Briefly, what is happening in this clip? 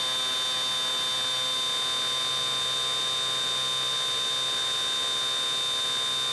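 Electric brushless motor and propeller of a Bixler 3 model plane running steadily in flight, a high whine picked up by the onboard FPV camera's microphone.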